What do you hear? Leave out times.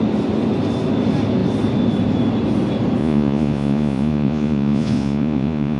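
Class 345 Elizabeth line train running at speed through a tunnel, heard from inside the carriage: a steady low rumble.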